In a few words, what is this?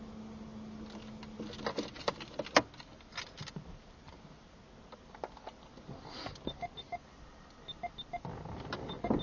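handling noise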